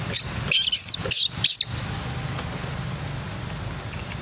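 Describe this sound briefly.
Infant macaque squealing.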